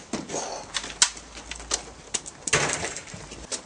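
Footsteps on a paved path: irregular light taps and scuffs of two people walking.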